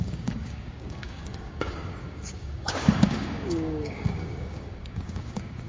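Badminton rally: rackets striking the shuttlecock with sharp pops, the hardest hit about two and a half seconds in, with brief squeaks of court shoes, over the murmur of a hall crowd.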